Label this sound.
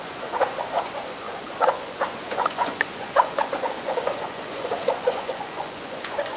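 guinea pig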